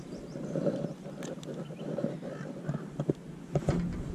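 Small clicks and taps from fishing pliers and hands working a soft-plastic lure's hook out of a small bass's mouth, a couple about one and a half seconds in and a cluster near the end.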